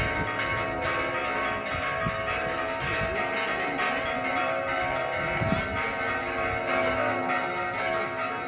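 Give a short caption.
Church bells ringing a festive repique, many bells sounding together in a continuous dense peal.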